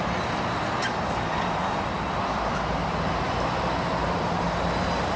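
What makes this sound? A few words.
traffic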